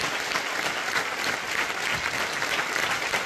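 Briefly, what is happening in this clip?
Theatre audience applauding steadily, a dense mass of many people clapping.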